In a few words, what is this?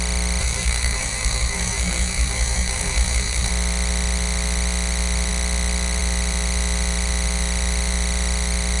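mains hum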